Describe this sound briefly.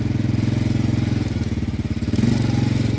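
Quad bike (ATV) engine running as it rides along at low speed, its pitch wavering up and down with the throttle several times.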